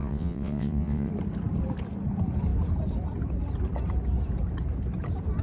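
Small waves lapping and splashing against shore rocks, with many small irregular splashes over a steady low wind rumble on the microphone.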